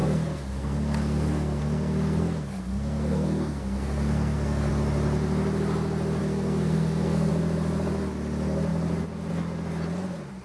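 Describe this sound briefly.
Jeep Wrangler's engine working as it crawls up a rutted dirt trail, its revs rising and falling with the throttle and briefly dropping a few times.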